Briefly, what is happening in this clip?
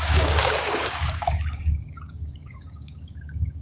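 Small sea waves washing in among shoreline rocks, trickling and splashing.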